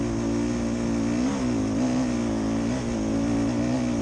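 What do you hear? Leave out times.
Dirt bike engine running under load on a steep climb, its revs rising and falling over and over as the throttle is worked.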